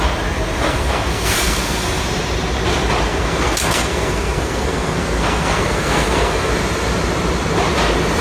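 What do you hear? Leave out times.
New York City subway train running along the station platform: a loud steady rumble of wheels on rail, broken by repeated sharp clacks.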